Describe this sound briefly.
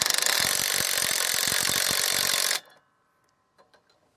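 DeWalt cordless impact driver with a deep-well socket hammering a hex nut down a long U-bolt's threads.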